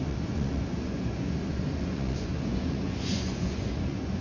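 City bus engine running, heard from inside the passenger cabin as a steady low rumble, with a short hiss about three seconds in.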